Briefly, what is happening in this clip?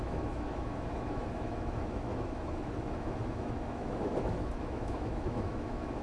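JR East 205 series 600 subseries electric train running on the line: a steady rumble of wheels and running gear on the track.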